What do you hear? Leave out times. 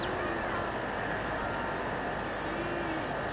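Steady rushing outdoor noise.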